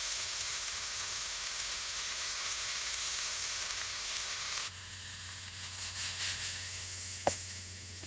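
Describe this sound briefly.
Saikyo-yaki (miso-marinated fish) sizzling as it grills on a campfire grill, the hiss jumping in level at several cuts between shots.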